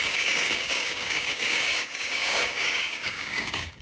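Thin plastic bag crinkling and rustling as it is pulled off a water bottle by hand, stopping sharply near the end.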